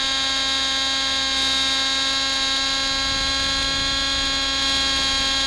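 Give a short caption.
Thunder Tiger Raptor 50 Titan RC helicopter's two-stroke nitro engine and rotors, heard close-up from a camera mounted on the helicopter, running loud at a high steady pitch.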